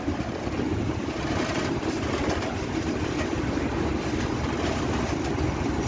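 Class 37 diesel locomotive moving along the track, its English Electric V12 engine and its wheels on the rails making a steady, even running noise heard from the cab-side window.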